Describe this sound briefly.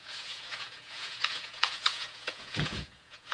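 Paper wrapping rustling and crinkling as it is pulled off an object by hand, with many sharp crackles.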